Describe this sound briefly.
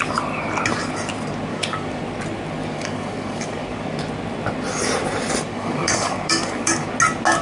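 Chewing salad.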